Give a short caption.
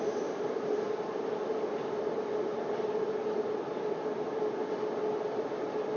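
Metro train running through a tunnel, heard from inside the carriage: a steady rumble with a drawn-out tone that climbs slowly in pitch.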